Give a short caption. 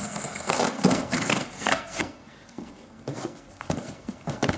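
A kitchen knife sawing and scraping through packing tape and cardboard along a box seam, in a run of irregular strokes.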